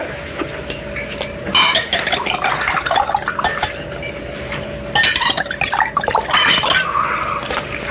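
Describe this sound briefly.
Drinking glasses and bottles clinking and knocking on a table, with some liquid pouring, over a faint steady hum.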